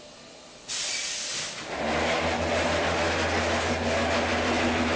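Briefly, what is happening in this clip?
Concrete block-making machine and its feed conveyors running with a loud, steady mechanical hum.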